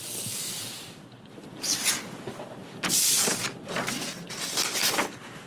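A sheet of paper slid across a tabletop with a soft hiss, then the paper is picked up and handled, rustling in several short crinkles.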